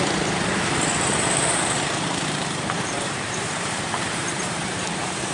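Heavy diesel truck engine running as the truck passes close by, over steady road traffic noise.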